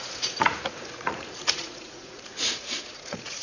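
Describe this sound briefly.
Hot water poured from a jug into a roasting pan around a ham roast, amid light clicks and knocks of kitchen handling.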